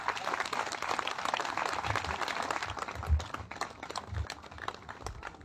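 Audience applauding: dense clapping that starts at once and thins out over the last couple of seconds.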